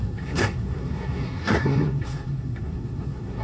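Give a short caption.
Dogs playing, making faint short sounds.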